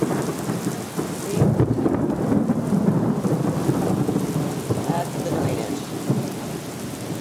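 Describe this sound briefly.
Heavy downpour: rain pouring steadily onto pavement and yard.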